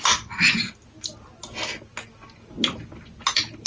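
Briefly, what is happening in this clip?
Metal spoon clinking and scraping against a glass bowl while eating: scattered sharp taps.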